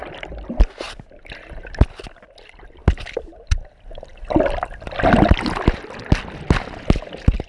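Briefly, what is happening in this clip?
Water sloshing and gurgling around a GoPro Hero4 Silver chest-mounted on a dog, heard through the camera's waterproof housing while under water. Frequent irregular sharp knocks, with a few longer surges of splashing.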